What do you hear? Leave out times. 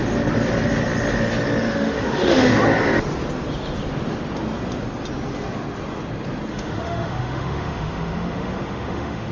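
Motor-vehicle engines in street traffic.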